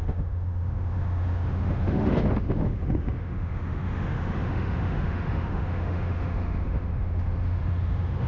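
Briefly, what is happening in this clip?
Triumph TR5's 2.5-litre straight-six engine pulling the open car along at a steady speed, its low drone even throughout. Wind rushes over the open cockpit and microphone.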